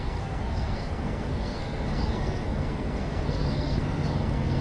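Steady rumble of highway traffic, with a low engine hum swelling in the second half as a heavy vehicle passes. Faint high chirps recur throughout.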